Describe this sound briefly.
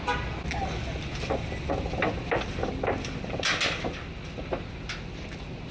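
Knocks and rattles of a motorcycle being rolled off a wooden trailer down its metal mesh ramp.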